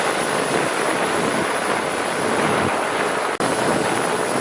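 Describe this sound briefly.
CH-53K King Stallion heavy-lift helicopter running on the ground: a steady, high-pitched whine from its turboshaft engines over a loud, even rush of engine and airflow noise.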